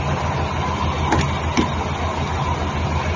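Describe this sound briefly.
Off-roader's carburetted petrol engine idling steadily under the open bonnet with an even low hum, running nicely.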